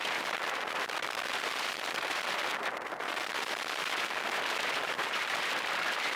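Steady rushing wind noise on the camera microphone from the airflow of a paraglider in flight, easing briefly about two and a half seconds in.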